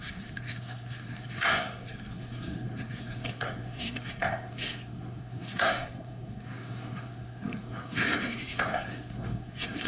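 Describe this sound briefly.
Metal hand tools clinking and knocking against the engine as a spark plug is fitted with a ratchet and socket.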